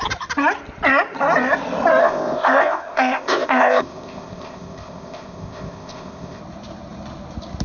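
Sea lions barking, a string of loud calls over about four seconds. Then it cuts to a treadmill's motor and belt running steadily, with light footfalls.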